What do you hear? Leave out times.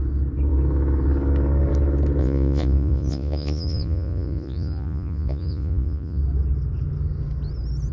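A steady low rumble.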